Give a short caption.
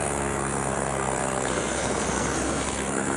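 Paramotor engine and propeller running steadily in flight.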